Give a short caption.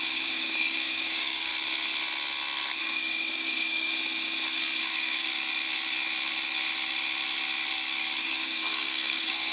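End mill on a vertical milling machine facing off a small metal spacer clamped in a vise. After a few light clicks.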